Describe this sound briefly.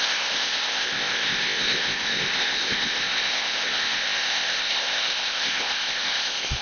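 Chopped green amaranth leaves frying in a metal kadai with a steady sizzling hiss, while a slotted metal spatula stirs them, scraping and clicking against the pan.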